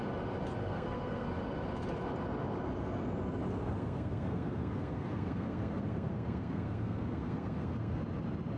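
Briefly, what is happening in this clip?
Boeing 737-800's CFM56 turbofan engines heard from inside the passenger cabin during takeoff.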